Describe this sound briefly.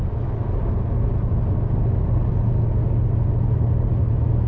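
Peterbilt semi truck running steadily at highway speed, a low diesel engine hum mixed with road noise, heard from inside the cab.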